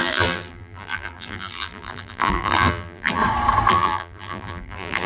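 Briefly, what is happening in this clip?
Sony TC-K909ES cassette deck being loaded and started.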